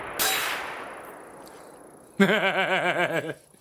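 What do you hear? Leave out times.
A single precision rifle shot: a sharp crack that rolls away slowly across the range.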